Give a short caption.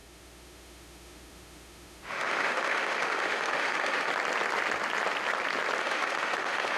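Audience applauding.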